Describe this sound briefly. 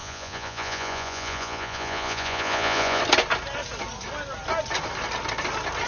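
Belt-driven 1910 Columbia hay baler pressing hay.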